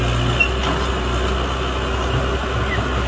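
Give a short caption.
Heavy diesel engines of construction machinery running steadily, with the engine note rising and falling now and then as it works under load.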